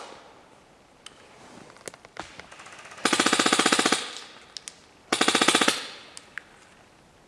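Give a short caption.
Airsoft rifle firing three short full-auto bursts.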